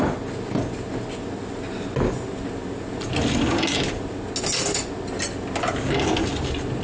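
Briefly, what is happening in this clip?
Clinks and knocks on a ceramic plate, with stretches of scraping and rubbing as a sugar-coated pancake is handled on it. A few of the knocks are sharp and stand out.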